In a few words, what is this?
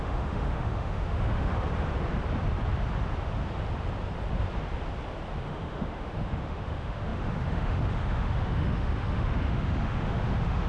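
wind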